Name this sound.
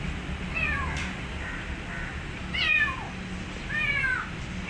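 cat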